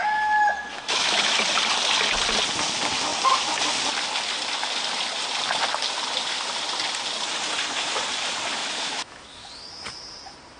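A rooster crows at the start. Then comes a long steady rush of water poured from a bamboo tube into a clay pot, which cuts off sharply about eight and a half seconds in. A few soft knocks follow near the end.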